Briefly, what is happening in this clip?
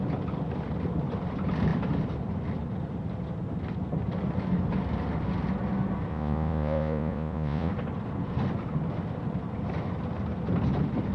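City bus driving, heard from inside the passenger cabin: the engine runs steadily under way, and the body and fittings give off frequent small rattles and knocks.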